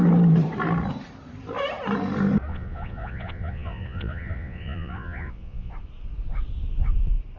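African elephant calling: a loud trumpet ends in a lower, rough roar about half a second in, and a second, shorter call follows about one and a half seconds in. After that, softer high chirps, then a run of sharp clicks over a low rumble.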